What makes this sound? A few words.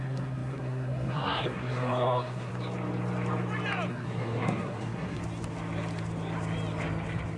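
motor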